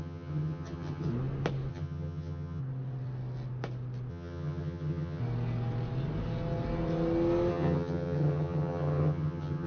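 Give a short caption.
Car engine and road noise heard from inside the cabin at highway speed.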